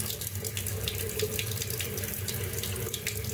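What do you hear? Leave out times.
Kitchen tap running steadily into a sink, water splashing without a break.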